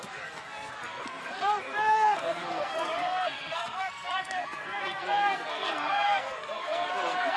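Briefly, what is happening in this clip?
Several ultimate players on the field and sideline shouting and calling out over one another during a point.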